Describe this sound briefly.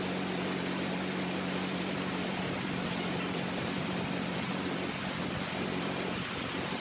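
Large crawler bulldozer's diesel engine running at a steady pitch under a constant hiss.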